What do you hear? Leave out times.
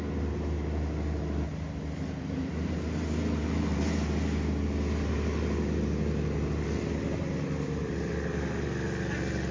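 Loaded heavy diesel truck pulling hard up a steep grade, its engine a loud low drone whose pitch shifts a few times as it climbs.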